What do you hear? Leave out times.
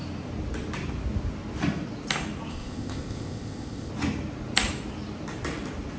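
Crossbow bolts being pushed one by one into a DA01 magazine on an Alligator II crossbow: a dozen or so sharp plastic-and-metal clicks and knocks at uneven intervals as the magazine is packed full.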